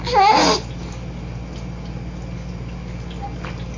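A brief pitched vocal sound about half a second in, then faint wet mouth smacks and small clicks of a baby eating puréed carrots off a spoon.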